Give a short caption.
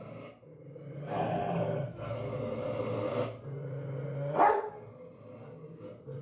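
Rottweiler growling angrily in long, low rumbles.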